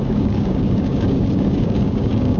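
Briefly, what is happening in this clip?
Steady rumble of a moving vehicle heard from inside the cab: road and engine noise with a low hum running underneath.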